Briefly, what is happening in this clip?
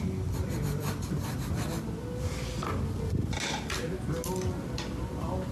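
Soft scratching of a pen on watercolour paper.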